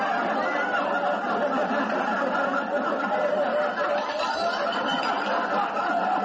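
Several boys laughing and chattering over one another, a continuous jumble of voices with no break.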